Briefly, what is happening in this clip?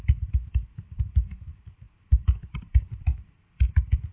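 Typing on a computer keyboard.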